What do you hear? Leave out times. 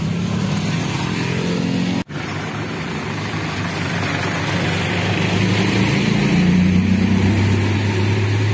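Street traffic: motor vehicle engines running and revving as they pass, their pitch rising and falling.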